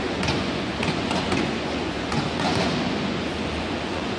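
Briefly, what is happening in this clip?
Volleyball serve.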